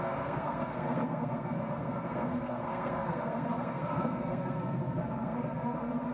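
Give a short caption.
An engine running at a low steady hum.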